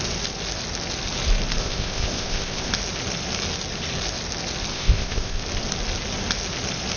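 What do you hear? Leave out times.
Pork belly and aged kimchi sizzling steadily on a hot griddle, a continuous fine crackle of rendering fat.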